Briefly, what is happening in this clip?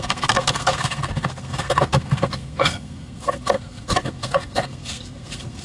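Chef's knife chopping onion and mincing garlic on a wooden end-grain cutting board.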